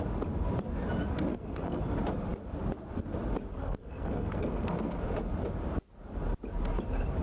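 Railway cars of a steam-hauled train rolling directly over the microphone: steel wheels rumbling and clacking on the rails, loud and close, with a brief drop about five and a half seconds in.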